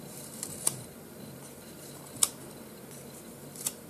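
Ivory pastel pencil being sharpened to a fine point: three short, faint clicks about a second and a half apart over near silence.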